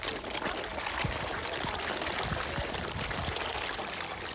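Water churning and splashing as a dense crowd of koi carp thrash and gulp at the pond surface for food, a steady patter of many small splashes and slaps.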